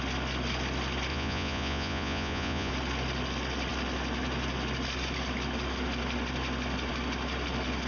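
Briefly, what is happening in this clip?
A boom-mounted hydraulic brush trimmer at work: the carrying machine's engine runs steadily with a strong low hum while the cutter bar is pushed through branches and foliage.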